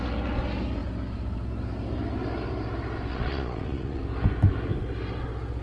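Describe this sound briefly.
Focke-Wulf Fw 44 J Stieglitz biplane's Siemens-Halske Sh 14 seven-cylinder radial engine and propeller droning as it flies past.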